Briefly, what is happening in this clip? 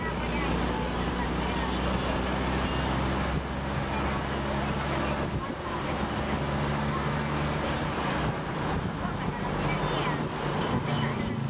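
A car's engine running and road noise heard from inside the moving cabin.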